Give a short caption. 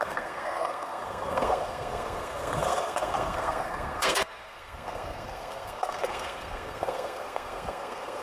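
Skateboard wheels rolling on smooth concrete as the board is pushed along, a steady rolling hiss broken by small clicks and knocks.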